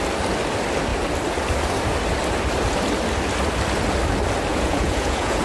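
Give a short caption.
A river rushing steadily, with some wind on the microphone.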